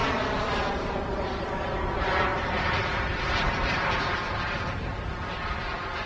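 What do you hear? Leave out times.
Model gas-turbine engine of a thrust-vectored RC sport jet in flight.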